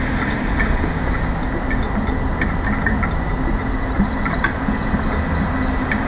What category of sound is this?
Soundscapes > Nature